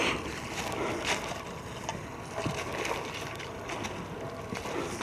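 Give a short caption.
Footsteps crunching through dry fallen leaves, with leaf rustling between steps.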